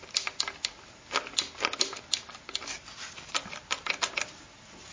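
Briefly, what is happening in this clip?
Scattered light metallic clicks and rattles of a BMW N54 engine's timing chain and guide rail being worked by hand at the nose of the crankshaft.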